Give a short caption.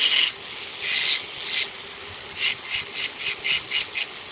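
Small metal carving tool cutting fine detail into soft wood.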